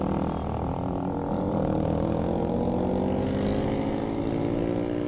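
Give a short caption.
Motorcycle engine running under way.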